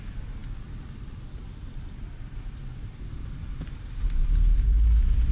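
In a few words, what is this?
car wind noise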